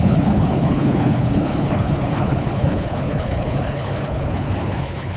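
2007 Hummer H3's five-cylinder engine idling steadily, easing slightly quieter toward the end.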